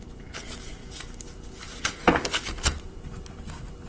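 Cards being handled on a wooden table: a handful of light taps and rustles of card stock as they are set down and gathered, with two louder ones a little past halfway.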